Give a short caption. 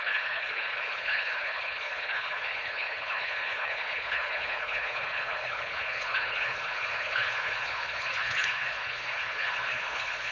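Model train running along its track with the camera riding on it: a steady clattering rumble of wheels and motor.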